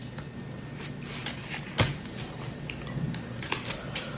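Black plastic spoon clicking and scraping against a clear plastic takeaway food container as food is scooped, with one sharper click about two seconds in.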